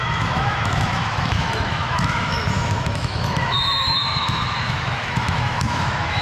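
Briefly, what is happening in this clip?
Volleyballs being hit and bouncing on a gym's sport-court floor during a team warm-up, with many players' voices chattering in the hall.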